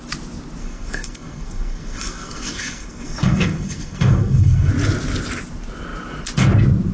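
Handling noise as a bleed syringe is threaded into the bleed port of a SRAM Code hydraulic brake lever: faint light clicks, then three dull thumps in the second half, the loudest with a sharp click about two-thirds of the way through.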